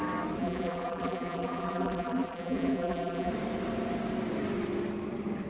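The twin Napier Deltic two-stroke diesel engines of a Class 55 Deltic locomotive working hard on full power, heard from the cab in a tunnel. The end of a horn note stops about half a second in. The harsh upper hiss drops away about five seconds in as the locomotive runs out of the tunnel.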